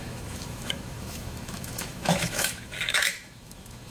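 Plastic clicks and scraping as a Play-Doh can is pulled out of the neck socket of a plastic Hulk toy figure, the loudest a short rattle just after three seconds in.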